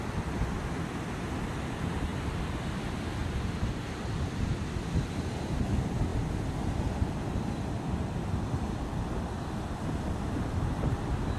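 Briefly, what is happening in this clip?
Strong wind buffeting the microphone over the steady rush of Pacific surf breaking on the beach.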